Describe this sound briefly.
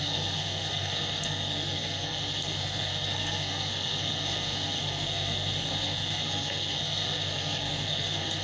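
Constant loud background noise: a steady hiss with a low hum underneath, strongest in the upper-middle range. A few faint ticks come through as the knitting needles work.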